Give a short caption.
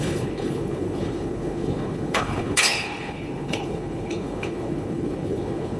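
Irregular sharp metallic knocks and clinks of a hand tool against the steel exhaust muffler and its fittings inside a generator canopy, about six in all.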